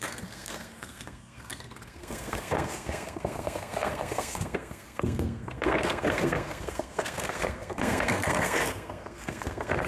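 Handling noise of art supplies being unpacked: a kraft-paper shopping bag rustling, with small clicks and taps as pencils, plastic pencil-lead cases and an eraser are picked up and set down on a desk. The rustling swells twice in the second half.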